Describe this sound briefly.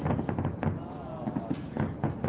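Fireworks display heard from afar: many bangs in quick succession over a continuous low rumble, with crackling.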